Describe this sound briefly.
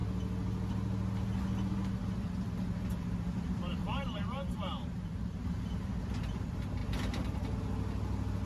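Twin-turbo destroked 6-litre V8 of a 1957 Chevy pickup heard from inside the cab while driving.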